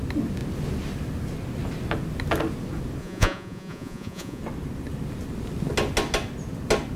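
Scattered sharp clicks and taps from someone handling a laptop and its display cable, over a steady low room hum. The clicks are loudest in a quick cluster of three about six seconds in, with one more just before seven.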